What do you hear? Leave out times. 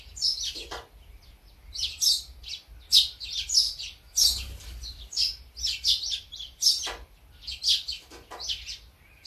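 Small songbirds chirping.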